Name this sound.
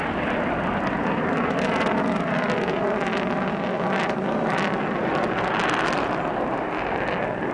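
fighter jet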